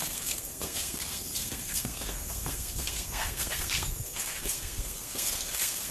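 Footsteps on concrete steps littered with dry leaves: irregular light scuffs and taps, with some low rumble from the moving camera, over a faint steady high-pitched drone.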